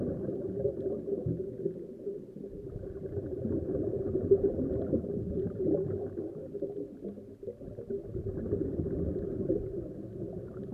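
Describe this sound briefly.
Scuba divers' exhaled air bubbling out of their regulators underwater.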